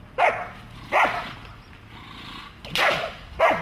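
German Shepherd Dog barking: four sharp single barks, two near the start and two close together about three seconds in.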